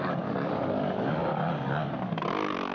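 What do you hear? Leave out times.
Several motocross dirt bikes racing, their engines revving up and down as the riders work the throttle through the track's turns and jumps.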